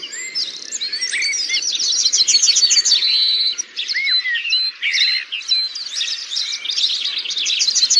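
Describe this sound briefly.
Wild songbirds singing together.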